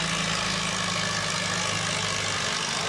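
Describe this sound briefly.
Antique Farmall tractor's engine running steadily under load as it drags a weight sled through the dirt.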